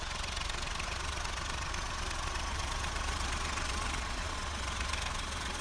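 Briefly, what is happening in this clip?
Massey Ferguson 135 tractor engine running steadily under load while pulling a disc plough through the soil, with a few sharp clicks.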